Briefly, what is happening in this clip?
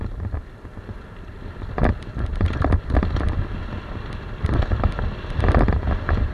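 Mountain bike descending a rough dirt trail at speed: tyres rumbling and crunching over dirt and loose rocks.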